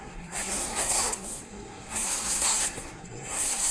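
Felt-tip marker drawing on squared notebook paper: three separate strokes of about a second each, the tip rubbing and hissing on the paper as a circle is drawn each time, with short pauses between.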